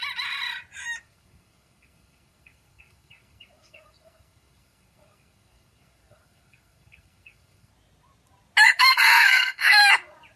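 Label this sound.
rooster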